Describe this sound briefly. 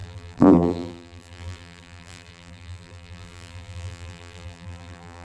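Wooden pieces being handled on a workbench.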